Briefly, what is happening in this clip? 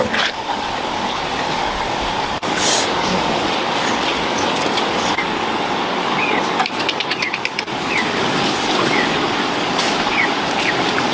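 A steady rushing background noise, with scattered clinks and knocks as the cooked duck is stirred in the wok and spooned onto rice.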